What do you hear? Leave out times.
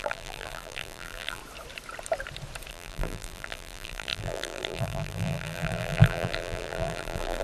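Muffled underwater noise heard by a submerged camera.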